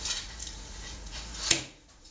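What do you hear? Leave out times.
Long-handled plastic brush clattering and scraping on a tiled floor as German shorthaired pointer puppies tug and chew at it, with irregular sharp knocks.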